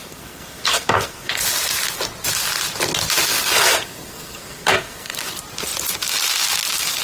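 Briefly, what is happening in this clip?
Hands kneading and squeezing slime: a dense run of sticky pops and crackles as air pockets burst.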